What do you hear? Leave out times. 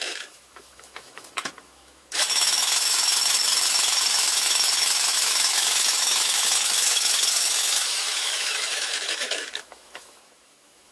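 Steinhaus Pro DH1700 corded electric demolition hammer pounding a chisel bit into a stone boulder.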